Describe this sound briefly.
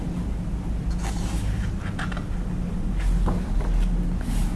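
Pages of a paperback colouring book being turned by hand: several soft paper swishes with light paper ticks, over a low steady hum.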